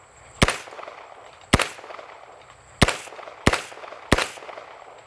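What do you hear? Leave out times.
Shots from a CMMG Banshee MK10 10mm pistol, about two dozen rounds of Federal 180-grain ammunition fired one at a time through a loaded magazine.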